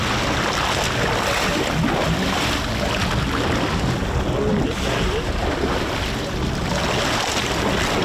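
Wind buffeting the microphone over water sloshing and splashing against the side of a fishing boat: a steady rushing noise with a few brief splashes.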